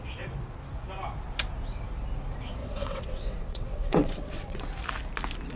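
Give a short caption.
A metal spoon scraping kimchi paste from a stainless steel bowl onto fish in a plastic container and stirring it: quiet wet scrapes and light taps, with a few sharp clicks of the spoon against the dish.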